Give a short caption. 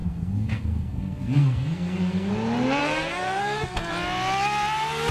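Rally car engine accelerating hard, its pitch climbing through the gears.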